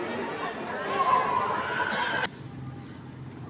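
Indistinct chatter of several people in a large hall, with a higher sliding voice-like call near one and a half seconds in. It cuts off abruptly about two and a half seconds in to a quieter background with faint clicks.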